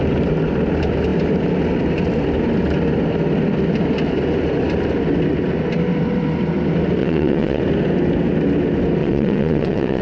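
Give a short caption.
Takeuchi TL250 compact track loader's diesel engine running steadily at working speed, with its skid-steer brush cutter spinning and mowing dry brush. The engine pitch wavers slightly as the load changes.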